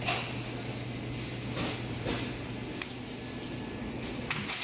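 Supermarket aisle background: a steady low hum, with several short clicks and rustles on top.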